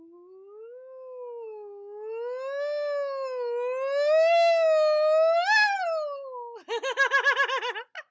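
A woman's voice singing one long sliding "ooh" that wavers gently up and down while climbing for about six seconds to a high peak, then dips and breaks into a quick run of short bouncing notes near the end: a vocal glide tracing the looping line drawn on a card.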